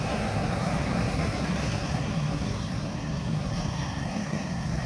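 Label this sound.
truck engine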